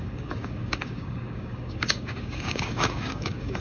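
Light, irregular clicks and taps of a hard plastic travel cutlery case and its plastic utensils being handled, over a low steady hum.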